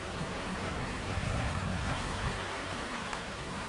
Soundscapes > Nature
Sea in Ushant
The calm waves of YUZIN beach in Ushant. Recorded with a Zoom H4N Pro